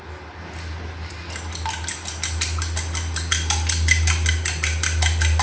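A metal fork beating two raw eggs in a ceramic bowl: rapid clinking taps of metal on china, several a second. They start about a second in and grow louder, over a steady low hum.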